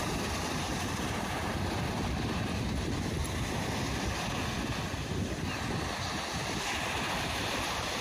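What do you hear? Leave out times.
Ocean surf breaking and washing onto a sandy beach, with wind buffeting the microphone as a low rumble.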